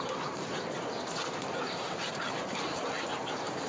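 A dog panting close by, with scattered small clicks.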